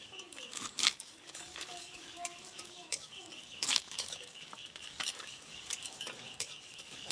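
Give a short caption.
Cauliflower florets being cut on a boti, a curved iron blade fixed upright in a wooden base: a run of sharp, irregular clicks and snaps as the stems are pressed through the blade.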